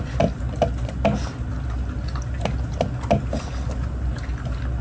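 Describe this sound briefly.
Shih Tzus eating dry kibble: irregular crunches and small clicks of kibble against the bowls, with a few quick clusters.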